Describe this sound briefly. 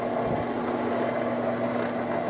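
LEI Products BB500 Bio-Burner running while burning wood chips: a steady machine hum over a rushing noise of air and flame.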